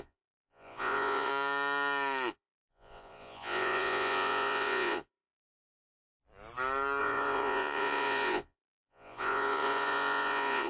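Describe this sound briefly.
Cattle mooing.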